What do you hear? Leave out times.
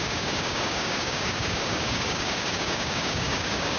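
Wind buffeting an outdoor camcorder microphone.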